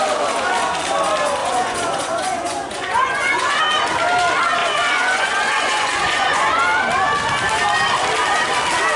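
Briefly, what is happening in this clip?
Sideline crowd and youth players shouting and cheering, many voices at once, during a football play.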